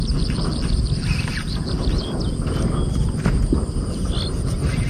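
Outdoor lakeside ambience: scattered short chirps of birds and insects over a low steady rumble.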